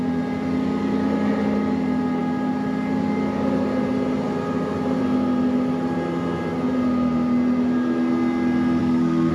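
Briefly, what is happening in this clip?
2007 Eureka High Filtration commercial upright vacuum cleaner running on carpet with a steady whine.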